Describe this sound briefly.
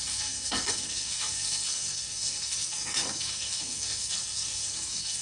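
Kitchen knife scraping meat off chicken wing pieces on a ceramic plate over a steady hiss, with a few sharp clicks of the blade against the plate.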